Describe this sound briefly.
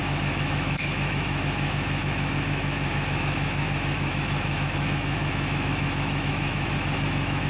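Steady low mechanical hum throughout.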